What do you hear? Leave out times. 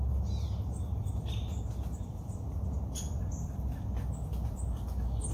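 Lakeside ambience: scattered short bird chirps and calls, irregular and overlapping, over a steady low rumble of a gentle breeze.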